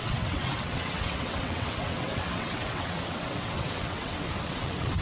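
Steady outdoor background noise: an even hiss with a fluttering low rumble of wind on the microphone. No distinct animal call or other event stands out.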